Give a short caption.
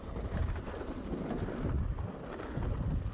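Cannondale Trail SL 4 mountain bike descending a rough dirt trail: the tyres rumble over dirt and stones, with a run of irregular rattles and knocks from the bike as it rolls.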